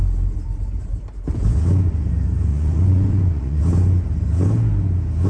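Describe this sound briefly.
1978 Ford F-150's engine running just after a start, heard from inside the cab, with the throttle blipped several times.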